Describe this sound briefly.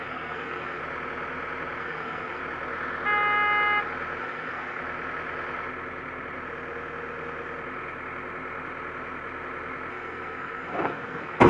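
Iveco crane truck running steadily, its engine driving the loader crane's hydraulics as the grab swings.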